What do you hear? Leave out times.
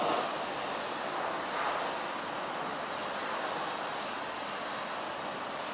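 A self-service car wash's high-pressure wand spraying a steady hissing jet of water against a car's body, rinsing off the foam. The spray is continuous.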